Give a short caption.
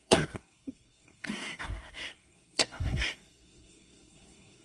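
A man breathing heavily and unevenly in separate gasps, with a few short clicks and rustles in between.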